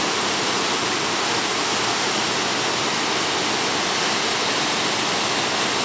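Waterfall rushing steadily, the water pouring over a rock ledge into a gorge in full monsoon flow; the sound cuts off suddenly near the end.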